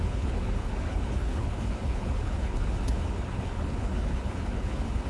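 Steady low road and engine rumble inside a moving car's cabin, with one faint click about two and a half seconds in.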